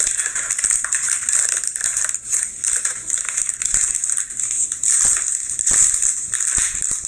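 Wrapper of a Mr Beast milk chocolate bar crinkling and crackling as it is pulled open by hand: a run of quick, irregular crackles over a steady high hiss.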